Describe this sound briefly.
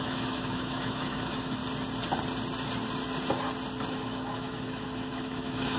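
A steady electrical hum under the faint, even sizzle of diced chicken frying in a pan on a gas burner, with a few light clicks of a spatula stirring it.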